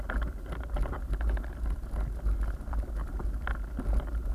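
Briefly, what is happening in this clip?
Mountain bike riding over a rough gravel track, picked up by a camera mounted on the bike: a steady deep rumble of vibration with many small rattles and crunches from tyres on loose stones.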